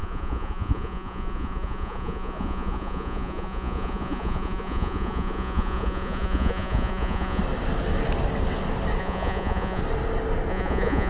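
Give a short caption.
PKP electric-hauled passenger train rolling past along the platform, growing steadily louder as the locomotive and coaches come level.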